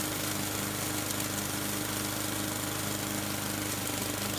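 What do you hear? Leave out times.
Honda walk-behind lawn mower engine running steadily at a constant speed while the mower cuts through fallen leaves and grass.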